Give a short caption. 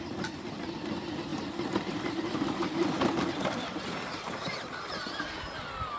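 The two stock brushed electric drive motors of a radio-controlled Peg Perego Power Wheels Jeep, wired in parallel on a Traxxas Summit speed controller, whine through their gearboxes as it drives.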